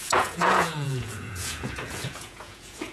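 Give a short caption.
A sharp knock.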